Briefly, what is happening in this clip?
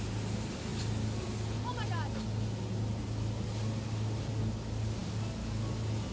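Motorboat under way at speed: a steady low engine drone under the rushing of its churning wake and wind.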